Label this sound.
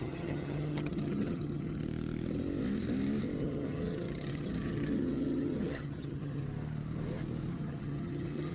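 dirt bike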